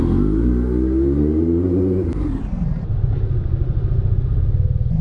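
Kawasaki Z900's inline-four engine revving up and easing off, then running with a low, rapid, rough pulsing as the throttle closes. The sound cuts out for an instant near the end.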